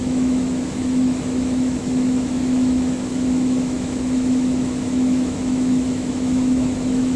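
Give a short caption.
Siemens S200 light-rail car standing still, heard from inside: a steady electrical hum from its onboard equipment.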